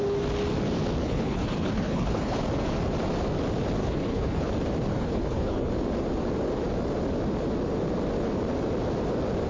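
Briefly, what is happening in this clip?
Honda CBR600 motorcycle at road speed: heavy wind rush over the microphone with the inline-four engine running underneath.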